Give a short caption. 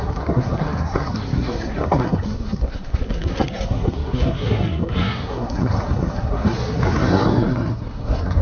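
Wind buffeting the microphone over choppy sea, with water slapping and splashing around a water skier waiting in the water with ski tips up.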